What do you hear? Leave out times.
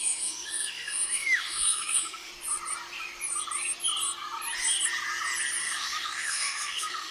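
Small birds chirping and calling busily in quick short notes, over a rapid high-pitched insect ticking and a faint steady hum.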